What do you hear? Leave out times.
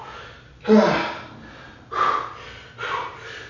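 A man breathing out hard in six forceful puffs.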